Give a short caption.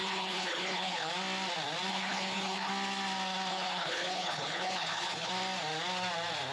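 Gas-powered lawn edger's two-stroke engine running.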